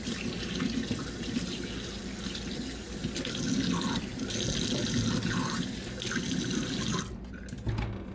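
Kitchen tap running into a stainless steel sink, the stream splashing over raw poultry and hands as it is rinsed, louder about three and a half seconds in. The water shuts off suddenly about three quarters of the way through, leaving a few faint handling sounds.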